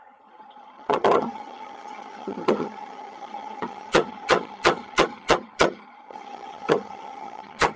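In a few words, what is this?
hatchet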